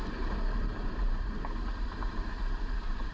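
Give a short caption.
A vehicle running steadily while riding along, its engine rumble mixed with road and wind noise on the microphone.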